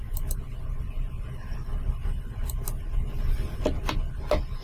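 Computer mouse clicks, about half a dozen short sharp clicks spread unevenly, the loudest about four and a half seconds in, over a steady low hum.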